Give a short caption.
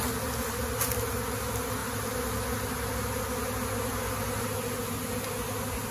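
Swarming honey bees, a steady loud hum of many bees flying around the hive boxes as the swarm goes into the box.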